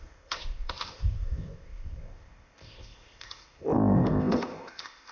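Computer keyboard typing in short runs of key clicks. About three and a half seconds in there is a brief low rush of noise, louder than the keys.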